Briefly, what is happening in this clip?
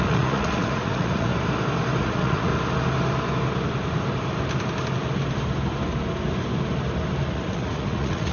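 Mitsubishi Fuso Aerostar city bus's diesel engine and drivetrain heard from on board while driving.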